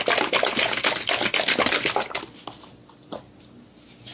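Dense crinkling and rustling from handling the black paint squeeze bottle, stopping about two seconds in; a few faint clicks follow.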